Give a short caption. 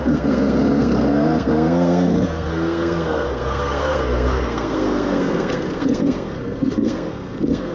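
Dirt bike engine revving up and down again and again under changing throttle, its pitch climbing and falling repeatedly.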